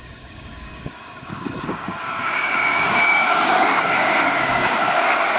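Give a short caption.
Munich S-Bahn electric multiple unit (DB Class 423) approaching and passing close by on the track.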